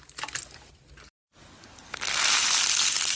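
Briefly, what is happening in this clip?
Slime handled by hands, in a string of short clips. Grainy slime crackles loudly as it is pulled apart and squeezed. Softer wet clicks and squelches follow, over a faint low hum, from slime worked in a bowl.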